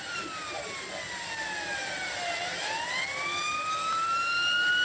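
Police car siren in wail mode: one slow cycle that falls in pitch for about two and a half seconds, then rises again.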